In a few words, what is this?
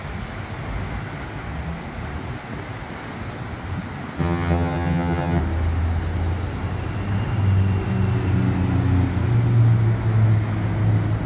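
diesel train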